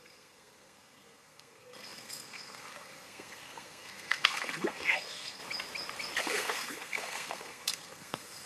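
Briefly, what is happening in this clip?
Tench splashing in a landing net at the water's edge.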